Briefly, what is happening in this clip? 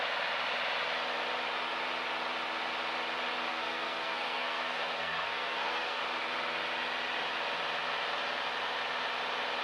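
Piper Cherokee's engine and propeller running steadily in flight, picked up by the pilot's open headset microphone as a loud, even cabin noise.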